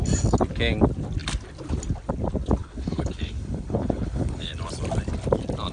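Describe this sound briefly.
Wind buffeting the microphone over water sloshing against the side of a boat, with faint voices now and then.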